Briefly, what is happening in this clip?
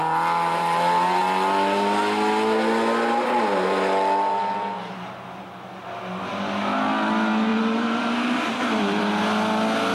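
Race-prepared Alfa Romeo slalom car driven flat out up a twisting mountain road, its engine revving high and falling back over and over with gear changes and lifts for the bends.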